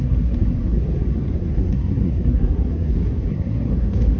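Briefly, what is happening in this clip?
Steady low cabin noise of an airliner in flight, the engines and rushing air heard from inside the cabin, with a faint steady hum on top.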